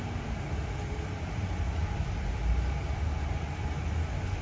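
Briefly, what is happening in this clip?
Double-decker bus running, heard from inside on the upper deck.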